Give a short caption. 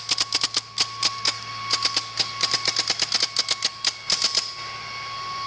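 Spyder E99 paintball marker firing on CO2.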